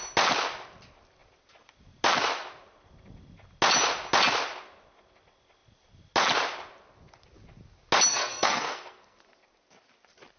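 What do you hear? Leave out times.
Handgun shots fired one at a time at steel plate targets, each sharp report carrying the ringing clang of steel being hit.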